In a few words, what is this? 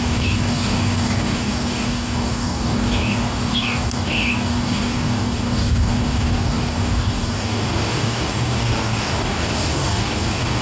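birds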